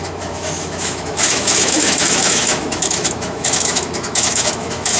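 Banks of wire-spring relays in a Western Electric No. 5 Crossbar telephone switch chattering in rapid, irregular bursts of clicks, starting about one and a half seconds in, as the incoming register stores and passes on dialed digits. A steady low electrical hum runs underneath.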